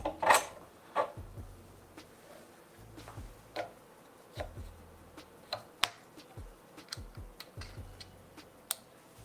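Scattered light clicks and taps of hard 3D-printed plastic parts being handled and fitted together by hand, a spinner cone going onto a motor hub. The loudest cluster comes about half a second in.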